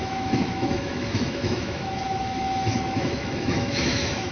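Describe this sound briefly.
Container freight train's flatcars rolling past at close range, wheels rumbling and clattering over the rails with irregular rattles.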